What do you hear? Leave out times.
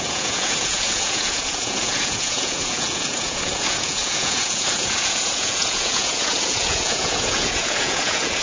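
A few sharp knocks as jaggery in a plastic bag is pounded.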